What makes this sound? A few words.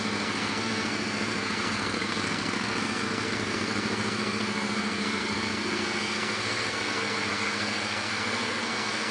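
motorcycle engine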